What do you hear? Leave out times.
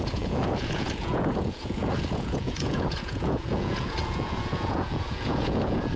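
Riding noise of an electric mountain bike on a dry dirt trail at speed: heavy wind rumble on the action-camera microphone over tyre noise and many small knocks and rattles from the bike over rough ground.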